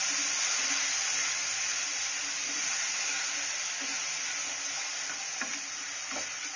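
Sugar and a little water bubbling and sizzling in a nonstick pan as the sugar melts toward caramel: a steady hiss that slowly gets quieter, with a few light scrapes of a wooden spatula stirring it.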